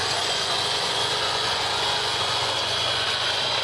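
A chainsaw running at a steady speed, an even motor drone that neither revs up nor dies down.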